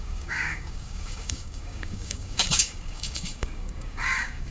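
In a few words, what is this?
crow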